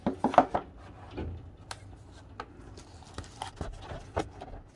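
Hands handling a rigid cardboard gift box and lifting out its inner tray: a brief squeak near the start, then scattered light clicks, taps and rustles of cardboard and packaging.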